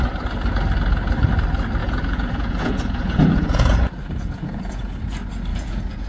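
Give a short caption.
Diesel engines of heavy machinery running.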